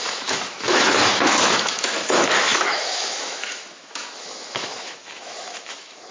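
Footsteps with crackling and crunching underfoot, loudest in a cluster a second or so in, then thinning to softer, scattered steps.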